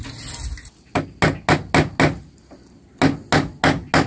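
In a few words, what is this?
tool strikes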